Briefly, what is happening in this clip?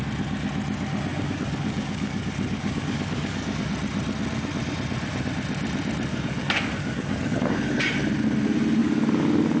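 Harley-Davidson V-twin motorcycle with a sidecar idling with a steady, even pulse.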